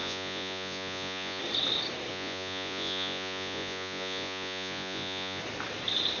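Knife slicing raw jackfruit seeds into thin strips: faint, crisp cuts at irregular intervals over a steady hiss. A few brief high chirps stand out, about two seconds in and again near the end.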